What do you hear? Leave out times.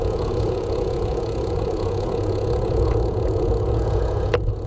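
Steady rushing wind noise on a handlebar-mounted camera's microphone with tyre noise on tarmac as a bicycle rolls along.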